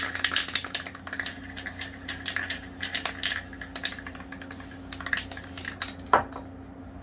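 Aerosol spray-paint can being shaken, its mixing ball rattling rapidly inside for several seconds, then stopping, followed by a single sharper click. A steady low hum sits underneath.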